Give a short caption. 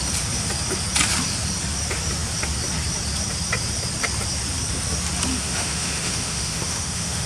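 Steady chorus of insects: a shrill, unbroken high-pitched drone over a low steady rumble.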